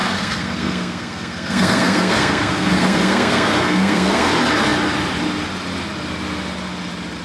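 Motorcycle engine revving: the engine note jumps up about two seconds in, rises and falls in pitch a few times, then settles and fades away near the end.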